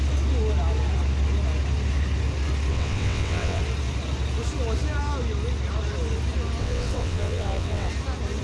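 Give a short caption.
Busy city street.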